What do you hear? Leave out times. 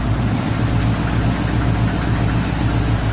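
Ford 302 V8 in a 1953 Ford F-100 pickup, running just after starting.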